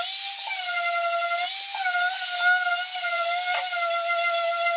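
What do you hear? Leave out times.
Cordless drill driving screws into OSB in short bursts.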